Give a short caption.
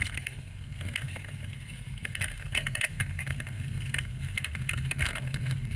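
Wheelchair rolling along a path: a steady low rumble with constant irregular rattling and clicking from the wheels and frame over the surface.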